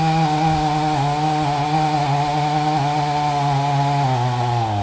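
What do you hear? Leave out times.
Two-stroke chainsaw cutting into the base of a dead tree to fell it. The engine runs steadily.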